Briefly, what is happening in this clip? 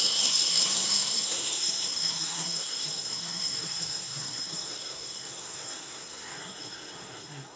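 Varney Docksider HO scale model locomotive running on the track.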